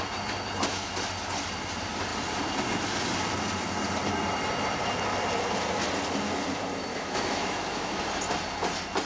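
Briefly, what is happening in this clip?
A diesel-hauled passenger train rolls through the station, over a steady low diesel engine rumble.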